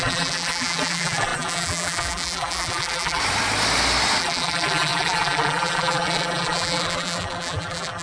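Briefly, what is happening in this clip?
A 2018 Scania P410 8x4 tipper's six-cylinder diesel engine running while the truck drives slowly around. The engine note rises and falls as it pulls away and slows. A few short air-brake hisses cut in.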